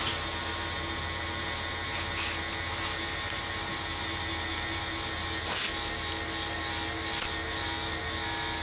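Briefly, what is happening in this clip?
Steady low hum of a desktop PC running while Windows setup loads files, with a few faint clicks and rustles scattered through.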